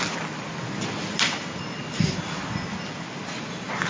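A single sharp click about one and a half seconds in, with fainter rustling and a soft scuff before and after it, over quiet background.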